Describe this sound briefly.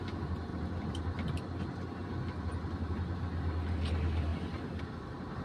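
Selfloader truck driving on a rough dirt road, heard from inside the cab: steady engine and road noise with loose cab parts rattling and clicking.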